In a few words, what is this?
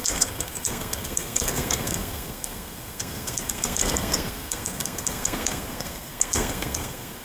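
keyboard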